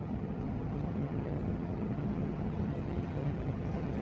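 A train moving: a steady low rumble with a faint hum, slowly growing louder.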